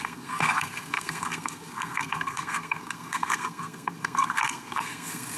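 Phillips screwdriver turning a small screw out of a Traxxas Rustler's plastic chassis: a run of irregular small clicks and scrapes, with the loudest couple of clicks just under half a second in.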